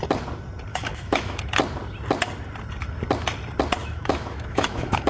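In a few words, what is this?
knocking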